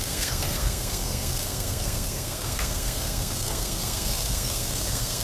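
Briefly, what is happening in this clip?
Breaded chicken breasts frying in hot oil in a frying pan, a steady, faint sizzle.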